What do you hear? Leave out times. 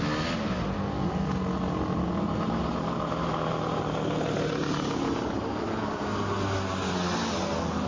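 Piaggio Ape three-wheeler race vehicles climbing a hill road under hard throttle, their small engines running loud and high-revving.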